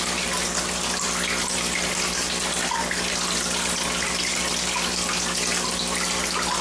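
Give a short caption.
Steady trickling and splashing of running water, typical of an aquaponics fish tank's circulating flow, with a low steady hum beneath it.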